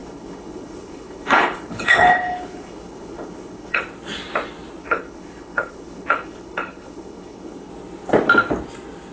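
Kitchen dishes and utensils clinking and knocking: two loud clinks about one and a half seconds in, the second one ringing, then a run of about six lighter taps, and a short clatter near the end.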